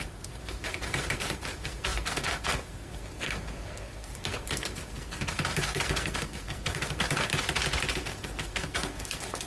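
Sponge dabbing acrylic paint through a plastic stencil onto paper: faint, irregular soft taps, coming in quick runs.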